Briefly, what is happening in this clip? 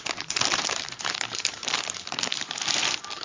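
Clear plastic bags crinkling and rustling as bagged, coiled audio cables are rummaged through and handled, a dense, irregular run of crackles.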